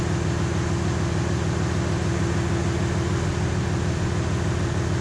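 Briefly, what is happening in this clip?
A pickup truck's engine idling steadily, running as the donor vehicle to charge a dead truck battery through jumper cables.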